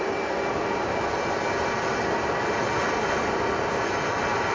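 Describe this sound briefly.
Steady aircraft noise in flight: an even rushing drone with a few faint steady tones running through it, unchanging throughout.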